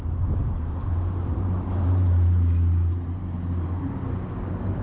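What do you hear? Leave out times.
City street traffic: cars passing one after another with engine hum and tyre noise swelling and fading.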